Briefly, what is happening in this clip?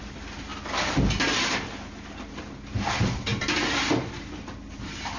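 Workers scooping iced fish out of a fishing boat's fish hold: irregular clattering knocks and clinks of ice and fish being shovelled, over a steady low hum.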